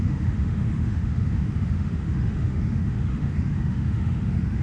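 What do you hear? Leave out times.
Steady low drone of a Fokker 50's twin turboprop engines and propellers, heard inside the passenger cabin, with a faint steady hum above it.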